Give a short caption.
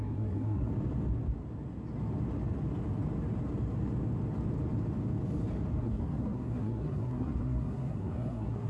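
Airliner takeoff heard from inside the cabin beside the wing: turbofan engines at takeoff thrust, a steady whine of fan tones over a heavy low rumble.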